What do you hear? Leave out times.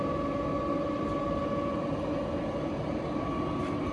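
Summit 24x120 engine lathe with a 15 HP drive running under power.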